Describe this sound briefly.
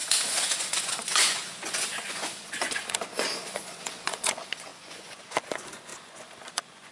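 A bow shot at a whitetail doe.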